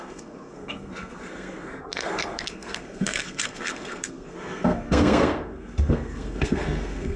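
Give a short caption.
Handling noise from work at a kitchen sink and the cabinet beneath it: a string of knocks, clatters and scrapes.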